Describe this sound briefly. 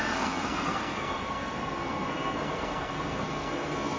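Stadler GTW diesel light-rail train arriving.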